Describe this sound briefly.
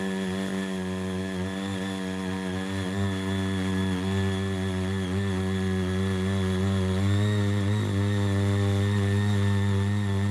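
Small engine of a CY80 mini power tiller running steadily under load while its six rotary tines churn through the soil.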